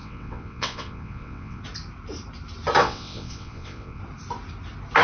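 Spoons clicking and scraping against bowls during eating: scattered light clicks, with a sharper knock about three seconds in and a louder one near the end.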